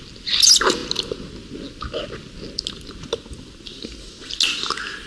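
People kissing: a few short, wet lip smacks, a pair about half a second in and a louder single one near the end, then the sound cuts out suddenly.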